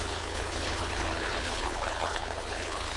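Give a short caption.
Air ambulance helicopter running on the ground: a steady low rotor beat under a high turbine whine.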